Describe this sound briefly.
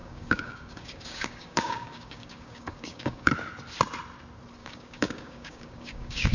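A pickleball rally: about eight sharp pops of paddles striking the hollow plastic ball, each with a brief ringing tail, at uneven intervals.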